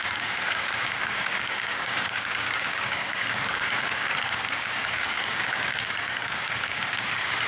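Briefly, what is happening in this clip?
Model freight train rolling past close by.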